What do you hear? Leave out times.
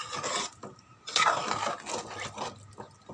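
A spatula stirring and scraping through a thin potato and soya chunk curry gravy in a kadhai, in uneven strokes with short pauses.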